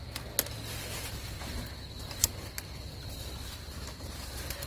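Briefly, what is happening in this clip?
A steady high insect drone.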